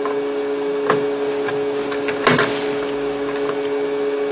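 Metal clicks of a desktop processor being seated in an LGA 1155 socket and the socket's load plate and lever being closed, with a small click about a second in and a sharp double click, the loudest sound, about two and a half seconds in. A steady hum runs underneath.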